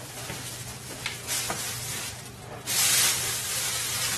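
Tap water running into a kitchen sink during dishwashing, a hiss that swells and fades and is loudest about three seconds in, with a couple of light clinks of dishes a little over a second in, over a low steady hum.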